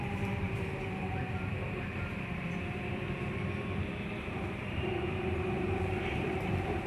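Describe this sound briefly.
Cabin noise of a city bus on the move: engine and road rumble throughout.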